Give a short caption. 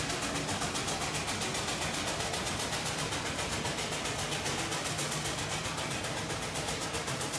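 Steam traction engine working hard under load as it pulls a weighted sled, its exhaust chuffing in a rapid, steady beat.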